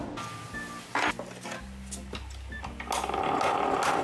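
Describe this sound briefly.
Hand-cranked bench slip roll being worked on sheet brass for lamp parts: metal clanks and rattles from the rollers and crank, with several sharp metal knocks spread through.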